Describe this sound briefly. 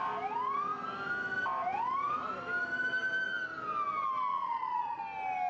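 Emergency vehicle sirens from passing fire apparatus, several overlapping.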